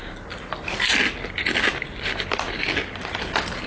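Oishi spicy prawn crackers being bitten and chewed: a handful of separate dry crunches, the strongest about a second in.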